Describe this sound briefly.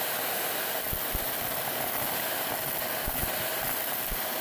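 Shark vacuum cleaner running with a steady whine.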